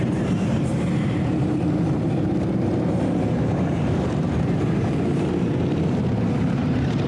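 Motorcycle engines rumbling as several bikes ride past, a loud, steady, deep exhaust sound.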